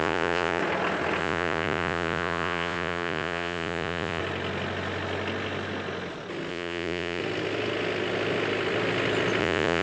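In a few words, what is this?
pickup truck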